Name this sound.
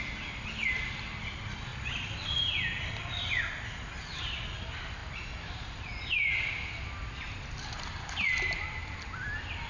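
animal call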